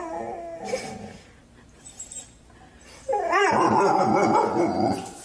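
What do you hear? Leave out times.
A dog vocalizing in pitched cries.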